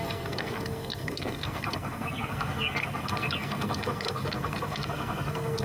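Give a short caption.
Hand-pumped hydraulic crimping tool clicking as its handles are worked, crimping a new eyelet onto a backhoe battery cable to cure a poor connection. A dog pants close by.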